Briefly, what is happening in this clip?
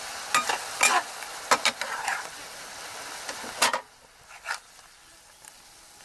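Shrimp and green onion stalks sizzling in a frying pan, with a metal spatula clacking sharply against the pan now and then as they are stirred.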